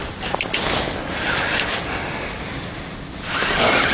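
Fishing rod and reel being handled: a quick cluster of light clicks in the first second, then a soft rubbing sound near the end.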